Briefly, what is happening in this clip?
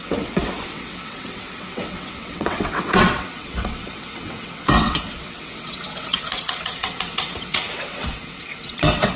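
A metal slotted spoon and strainer clinking and knocking against a steel saucepan of frying oil as the deep-fried seitan is lifted out to drain.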